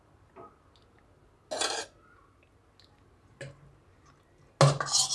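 Perforated steel spoon scooping soaked gunda fruits and raw mango pieces into a stainless steel mesh strainer: scattered clinks and scrapes of metal on metal as the fruit tumbles in. One brief clatter comes about one and a half seconds in, and a louder run of clatters follows near the end.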